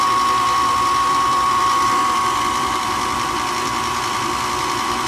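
Draft inducer motor of a Rheem 80% gas furnace running steadily with a constant whine during the pre-purge. It is pulling the vacuum that holds the pressure switch closed before ignition.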